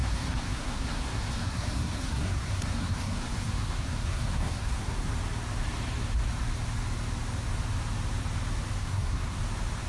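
A steady low rumble with a faint hum, like vehicle or outdoor background noise, with a single soft thump about six and a half seconds in.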